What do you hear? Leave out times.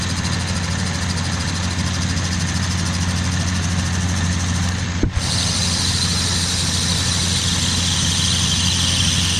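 Old engine lathe running steadily, spinning a brass bar.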